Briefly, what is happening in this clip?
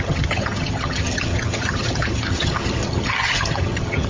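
Dogs wading in shallow pond water.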